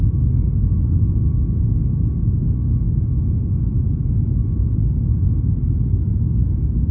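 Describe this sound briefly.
Boeing 737 MAX 8's CFM LEAP-1B turbofan engines heard from inside the cabin over the wing, spooling up to takeoff thrust.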